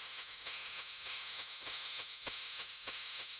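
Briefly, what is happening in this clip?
A 1918 Brunner air compressor converted into a compressed-air engine, running with a hiss of air and a regular chuff at each exhaust stroke.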